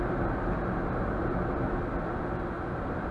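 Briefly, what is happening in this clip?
Car cabin noise while driving: a steady road and engine rumble heard from inside the car, with a few brief sharp clicks or knocks.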